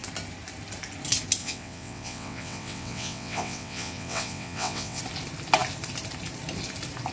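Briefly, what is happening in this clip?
Dried sap-sap fish frying in hot oil in a pan: a steady sizzle with scattered sharp clicks and pops.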